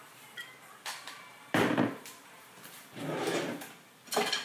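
A sharp knock about two seconds in, then a kitchen drawer sliding open with a rattle and a clack near the end as things are moved inside it.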